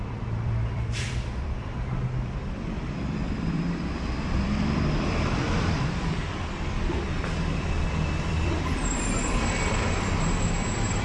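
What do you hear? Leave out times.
Road traffic.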